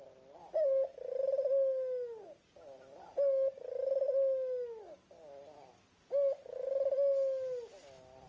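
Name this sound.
dove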